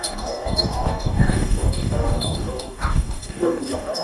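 Oxen eating fresh-cut grass at a wooden feed trough: irregular rustling and munching as the grass is pulled and chewed, busiest in the middle of the stretch.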